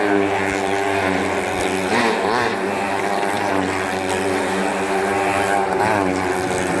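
Motorcycle engines running steadily as riders circle the vertical wooden wall of a well-of-death drum, the pitch wavering briefly twice as a bike sweeps past.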